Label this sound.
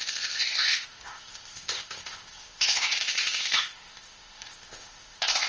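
fastening pegboard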